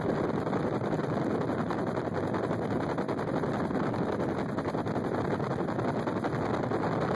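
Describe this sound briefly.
Steady noise of a helicopter in flight heard from inside the cabin: engine and rotor noise mixed with wind rushing past the open door and over the microphone.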